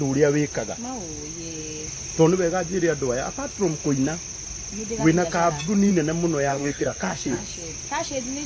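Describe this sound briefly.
People talking over a steady, high-pitched chorus of crickets that runs on without a break beneath the voices.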